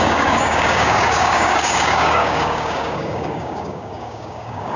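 Fire engine driving past close by, its engine and road noise loud at first and fading over a few seconds as it moves off. No siren is heard.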